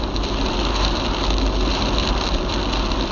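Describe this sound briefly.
A car driving on an expressway through typhoon weather: a steady roar of tyre, wind and rain noise over a heavy, constant low rumble.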